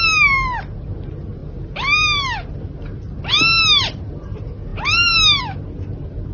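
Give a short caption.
Young kitten meowing.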